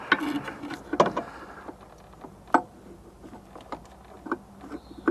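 Irregular metallic clicks and light knocks, a second or so apart, as a pry bar and the loose hydraulic pump drive coupler are worked against the pump housing and bell housing of an excavator.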